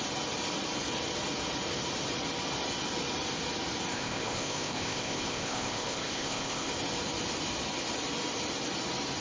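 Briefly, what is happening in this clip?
Steady, loud jet-like whine and rush of the machinery powering a Boeing 747's landing gear retraction, with several unchanging high tones, as the main gear folds up into the wheel wells.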